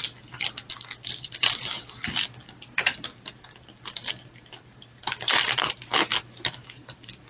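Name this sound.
card pack wrapper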